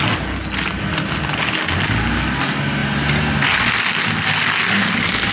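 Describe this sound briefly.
A thin plastic bread bag crinkling and rustling as it is handled.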